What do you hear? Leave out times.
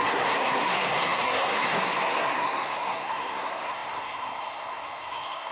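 Electric multiple unit (EMU) local train running past close by as it accelerates.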